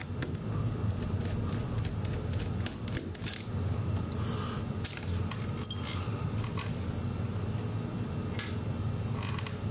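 Irregular small clicks, taps and scrapes of a small Phillips screwdriver and a tiny screw on a laptop's metal chassis as the screw retaining the DC jack is undone, over a steady low hum.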